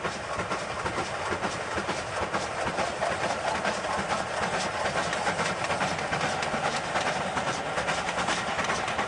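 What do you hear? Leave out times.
Steam locomotive hauling a train of carriages, its exhaust beating in a rapid, steady chuff, with clickety-clack from wheels over the rail joints.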